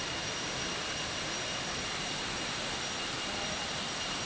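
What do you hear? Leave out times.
Steady rushing of a waterfall's falling water, with faint steady high-pitched tones running underneath.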